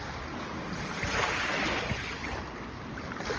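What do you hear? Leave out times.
Small lake waves washing onto a pebble shore, with wind on the microphone.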